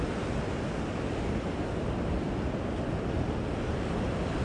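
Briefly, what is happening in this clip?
Ocean surf washing up on a sandy beach, a steady rush with no breaks, mixed with wind buffeting the microphone.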